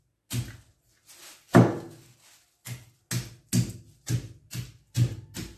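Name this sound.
pestle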